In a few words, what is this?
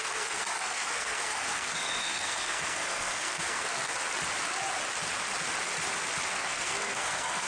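audience applause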